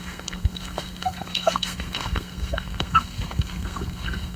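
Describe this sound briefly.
Three-week-old Rottweiler puppies nursing on their mother: small scattered clicks and shuffling with a few brief squeaks.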